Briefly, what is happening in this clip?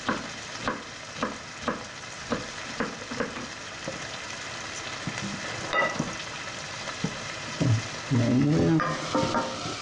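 Onions frying in olive oil in a pot give a steady sizzle.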